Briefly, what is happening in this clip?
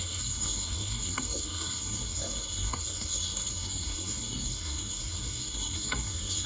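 A steady, high insect trill with a low hum beneath.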